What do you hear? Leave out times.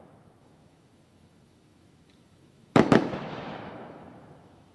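AR-15 rifle shots on an open range.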